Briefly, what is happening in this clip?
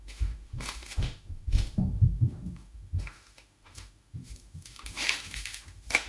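Rhinestone chain and plastic gems rattled and sifted by hand in a clear plastic tub.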